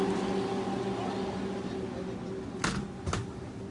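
A steady hum with several tones from a glass-door drink cooler, fading somewhat after the halfway point. Near the end come two sharp knocks about half a second apart, as the cooler door is shut.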